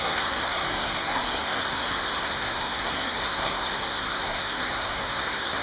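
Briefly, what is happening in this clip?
Warren Falls, a tall waterfall on Warren Creek running high after weeks of heavy rain, pouring steadily with an even rushing hiss.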